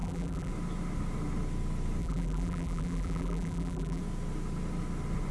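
A steady low machine hum with a thin steady whine above it, unchanging throughout.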